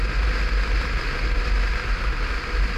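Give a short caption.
Wind rushing and buffeting over a helmet-mounted camera on a moving motorcycle, with the bike's engine running steadily underneath at a constant cruising speed.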